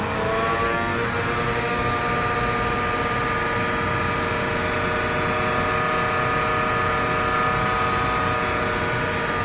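Mind Flex toy's small blower fan running with a steady whine that rises in pitch over the first second as the fan speeds up, then holds level. The fan speed follows the headset's reading of the wearer's concentration, and here it keeps the foam ball floating.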